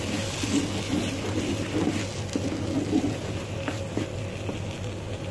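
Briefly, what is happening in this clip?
Thick chitol fish mash frying and sizzling in a non-stick pan while a wooden spatula stirs and scrapes it, with small clicks of the spatula against the pan.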